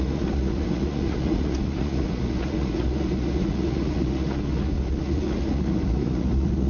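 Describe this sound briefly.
Cabin noise of a Boeing 737-800 moving slowly on the runway.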